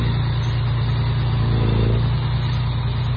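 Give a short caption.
Diesel engine of a Komatsu D31P crawler bulldozer running steadily at working revs.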